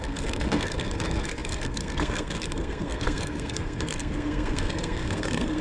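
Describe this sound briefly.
Joyor Y6S electric scooter ridden over a rough dirt forest track: a steady rumble of tyres and frame with a faint motor hum, broken by frequent knocks and rattles over bumps.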